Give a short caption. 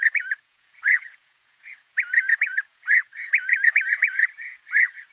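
European bee-eaters calling: short rolling, trilled calls repeated in bursts.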